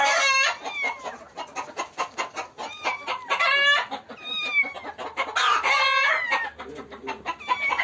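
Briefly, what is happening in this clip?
Kitten meowing in distress again and again, short loud calls that rise and fall in pitch.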